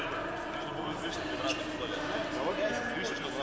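Indistinct chatter of several men talking over one another in a large, echoing hall.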